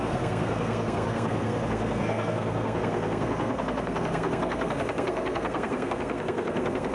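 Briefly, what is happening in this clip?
A helicopter running steadily, with voices over it.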